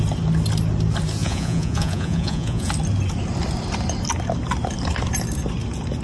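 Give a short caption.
American Pit Bull Terrier chewing and tearing at raw meat, with wet mouth sounds and scattered sharp clicks.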